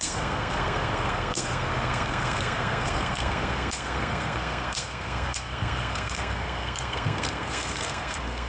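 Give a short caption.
Dry kindling sticks snapping and clicking as they are broken and laid. About a dozen sharp, irregular cracks sound over a steady outdoor hiss.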